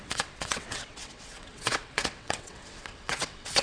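A deck of tarot cards being shuffled by hand: a run of soft, irregular clicks and flicks.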